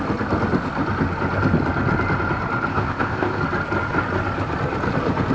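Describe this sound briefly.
A small boat's outboard motor running steadily under way, with a constant high whine over its drone.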